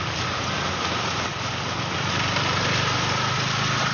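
Motor scooter engine running steadily, with rain falling in a constant hiss around it.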